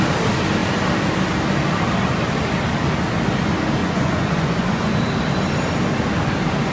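Steady, even rumble and hiss of a railway station platform under a train-shed roof, with no single sound standing out.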